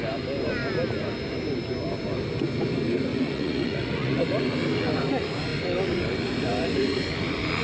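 Align T-Rex 450 electric RC helicopter in flight, heard as a thin, steady high whine of its motor and rotors, with people talking in the background.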